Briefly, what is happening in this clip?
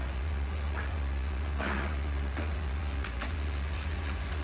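Daewoo 225 hydraulic excavator's diesel engine running steadily while it tears down a brick and stone wall.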